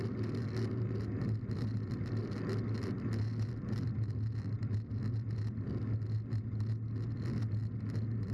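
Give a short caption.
Steady rumble of wind on the microphone and a knobby mountain-bike tyre rolling on asphalt, heard from a camera mounted on a moving bicycle.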